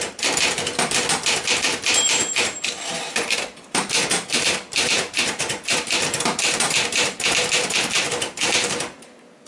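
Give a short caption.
Brother-built Sears Achiever manual portable typewriter being typed on: rapid runs of key and typebar strikes with a few short pauses.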